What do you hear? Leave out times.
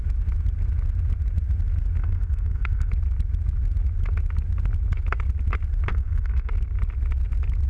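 Steady low rumble of a car's engine and tyres heard from inside the cabin while driving at a constant pace.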